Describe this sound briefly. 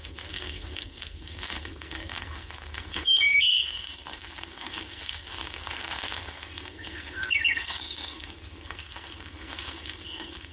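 Clear plastic packets of jig-tying tinsel crinkling and rustling as they are handled.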